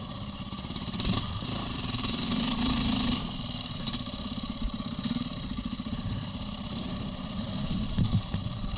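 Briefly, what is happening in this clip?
KTM 400 EXC enduro motorcycle's single-cylinder four-stroke engine running at low speed on a dirt trail, heard from a helmet camera. The throttle is opened in louder bursts a few times, with scattered knocks from the bike over rough ground.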